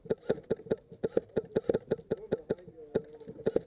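Airsoft electric rifles firing a steady string of rapid semi-automatic shots, about five sharp cracks a second.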